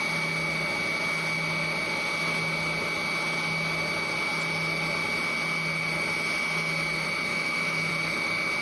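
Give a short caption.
Benchtop spindle sander running steadily as a pine block is sanded against its drum.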